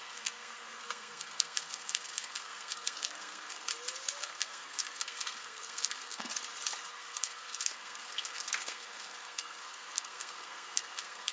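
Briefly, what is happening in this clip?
Chef's knife cutting pineapple on a plastic cutting board, sped up: sharp clicks and taps.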